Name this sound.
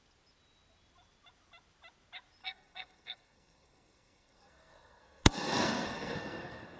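shotgun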